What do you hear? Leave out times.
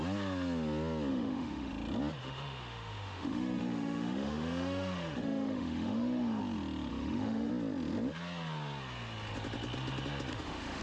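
GASGAS EC 300 two-stroke single-cylinder enduro engine revving up and down over and over under load on a rocky climb.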